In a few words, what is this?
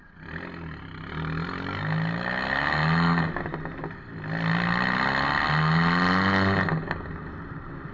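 car exhaust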